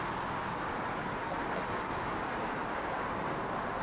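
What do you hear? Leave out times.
Steady noise of road traffic passing.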